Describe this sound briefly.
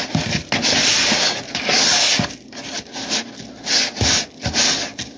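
Hands rubbing and tossing boneless pork ribs in brown sugar and dry rub inside a plastic mixing bowl. A few separate knocks come first.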